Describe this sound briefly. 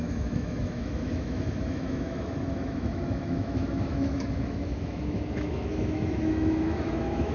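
115-series electric multiple unit pulling away from a station: its traction motors give a whine that climbs slowly in pitch as the train gathers speed, over the rumble of wheels on rails. The sound grows steadily louder as the cars pass close by.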